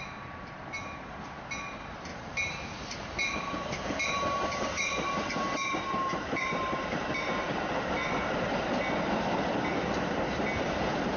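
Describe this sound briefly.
Metra bilevel commuter train rolling past, its wheels rumbling and clicking over the rail joints.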